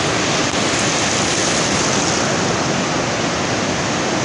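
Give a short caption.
Muddy floodwater of the swollen Swat River rushing past as a steady noise of water.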